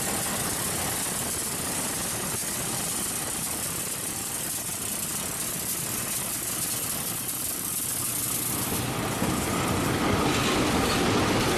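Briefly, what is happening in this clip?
Diesel locomotives running, a steady noise with a lot of hiss.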